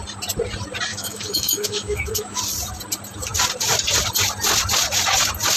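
Fabric rustling with light pats and brushing strokes as a blanket is folded and a bedsheet is smoothed flat by hand. The strokes come thickest in the second half.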